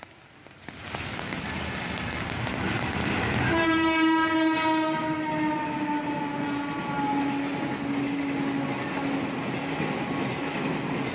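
A long horn blast starting about three and a half seconds in and sliding slowly down in pitch, over a steady rumbling and clattering noise, like a train passing.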